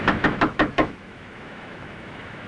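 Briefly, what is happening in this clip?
Surf washing in swells.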